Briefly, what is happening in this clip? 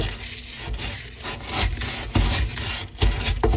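A flat wooden stick scraping and rubbing around the inside threads of a drain pipe fitting, clearing out debris, in irregular strokes with a few dull bumps.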